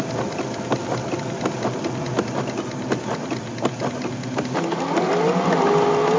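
Car driving in rain, heard from inside the cabin: steady engine and road noise with irregular ticks of raindrops on the windshield. From about four and a half seconds in, the engine's pitch rises steadily as the car speeds up.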